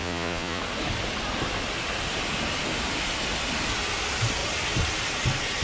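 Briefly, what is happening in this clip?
Steady rush of splashing, pouring water from a waterpark pool and its slide outlets.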